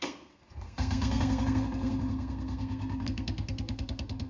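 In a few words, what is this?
motorcycle engine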